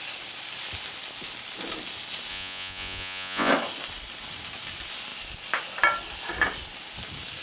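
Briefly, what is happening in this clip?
Turbot fillet frying in a hot pan, its fat sizzling in a steady high hiss. A few short knocks and clinks of kitchen utensils break in now and then.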